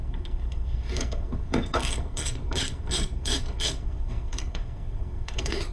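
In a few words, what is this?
ratchet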